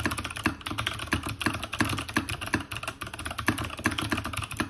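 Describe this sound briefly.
Fast typing on a mechanical keyboard with Zeal Clickiez switches in clicky mode, in a plastic BBOX60 case: a dense stream of clicky keystrokes.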